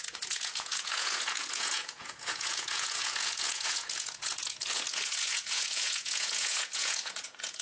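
Plastic bag of Lego pieces crinkling as it is handled and torn open: a dense, irregular run of crackles with short pauses.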